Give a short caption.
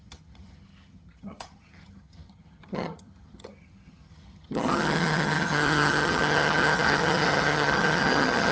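SEBO Air Belt C3 canister vacuum with its ET-C powerhead switched on for a test run after reassembly: a few light clicks.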